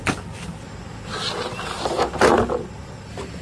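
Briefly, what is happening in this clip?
A few sharp knocks and clatters.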